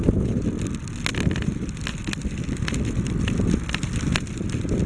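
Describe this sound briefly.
Riding noise from a bicycle on a concrete trail: a rough, fluctuating rumble of wind on the microphone and tyre noise, with scattered clicks and rattles.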